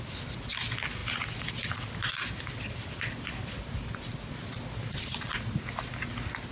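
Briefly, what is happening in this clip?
Origami paper being folded and creased by hand: irregular soft crinkles and rustles with short crisp ticks as the folds are pressed, over a faint steady low hum.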